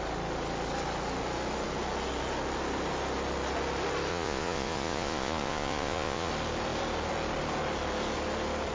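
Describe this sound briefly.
Go-kart engine running hard through a practice lap, its pitch slowly rising and falling as the kart accelerates and slows through the corners. The sound is loud and continuous, with a heavy rushing noise underneath.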